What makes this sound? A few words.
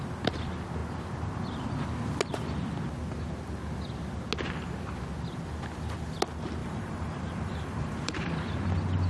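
baseball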